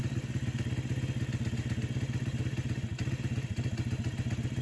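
Pit bike's small horizontal single-cylinder four-stroke engine running at a steady speed, a fast even stream of exhaust pulses with no revving.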